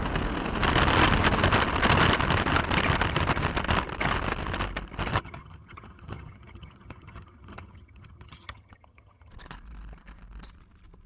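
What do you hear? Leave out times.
Mountain bike riding downhill.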